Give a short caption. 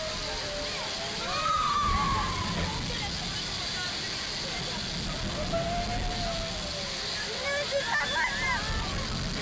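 A small children's roller coaster in motion: a steady rushing noise from the running train.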